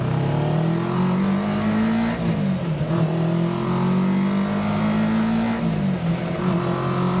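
1986 Pulse Litestar's engine pulling under acceleration, its pitch rising, then falling as it shifts up a gear, twice (about two and a half and five and a half seconds in), and climbing again. It runs smoothly, sounding healthy.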